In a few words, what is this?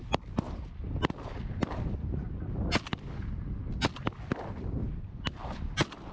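goose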